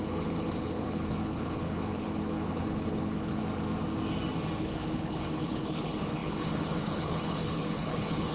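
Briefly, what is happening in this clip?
Circular sawmill running steadily under power.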